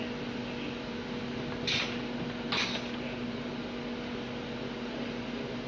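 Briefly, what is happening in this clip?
Bottle filling machine and conveyor running with a steady hum, broken by a few sharp knocks and clatters as empty plastic bottles are lifted on and off the filler platform.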